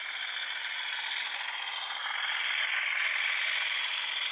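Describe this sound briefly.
OO-gauge model train running past: the locomotive's small electric motor whines and its wheels run on the track.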